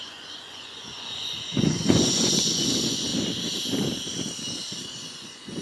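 Electric ducted fan of a foam RC F-16 jet whining at high power for its takeoff roll, swelling about one and a half seconds in, with gusts of low rumble.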